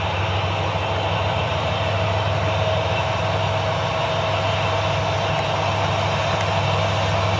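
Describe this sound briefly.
Approaching Norfolk Southern diesel-electric locomotives heard from a distance: a steady low engine hum with a faint higher whine, growing slightly louder as the train nears.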